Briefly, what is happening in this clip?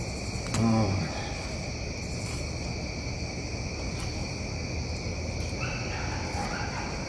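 Steady high trilling of night insects, with a few faint scrapes of a fillet knife working through a fish on a plastic cutting board.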